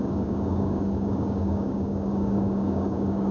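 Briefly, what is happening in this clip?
Steady road noise from inside a moving car on a wet road.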